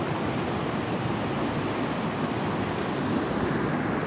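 Steady rush of a rocky mountain stream cascading over boulders.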